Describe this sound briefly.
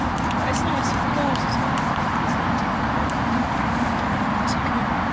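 Hand screwdriver turning a screw into a wooden plaque on a post, heard as faint scattered clicks over a steady outdoor rumble and hiss.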